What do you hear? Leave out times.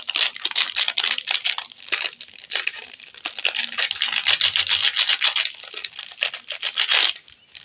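Plastic candy wrappers crinkling and tearing as they are handled and opened by hand.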